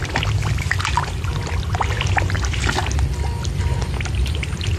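Water trickling and splashing in a muddy, half-drained fish pond, with many small irregular splashes over a steady low hum.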